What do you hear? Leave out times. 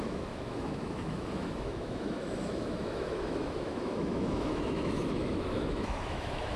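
Steady wind buffeting the microphone over churning water from a moving boat's wake.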